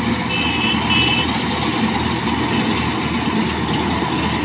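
Kartar 4000 combine harvester running steadily as it cuts paddy, its engine giving a continuous drone. Two short high beeps sound about half a second in.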